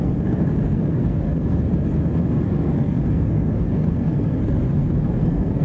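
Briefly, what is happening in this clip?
Airbus A320's jet engines at takeoff thrust, heard inside the cabin over the wing: a loud, steady roar with a faint steady whine above it, through the takeoff roll and into the climb after liftoff.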